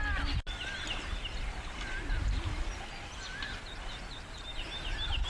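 Small birds chirping and calling over a faint low rumble, with a quick run of short, high chirps near the end.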